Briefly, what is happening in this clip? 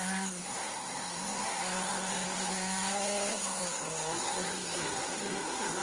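Gas engine and propeller of a radio-controlled aerobatic airplane hovering in a prop hang, its note wavering and dipping as the throttle is worked.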